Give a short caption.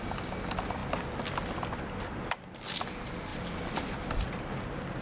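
A nylon rifle-stock cheek pad being handled: fabric rustling and scraping, with small clicks. There are several short rasps as its pocket closure is worked open.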